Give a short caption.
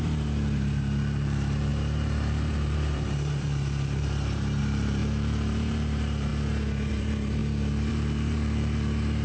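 Polaris Ranger 570 utility vehicle's single-cylinder engine running steadily under way through snow.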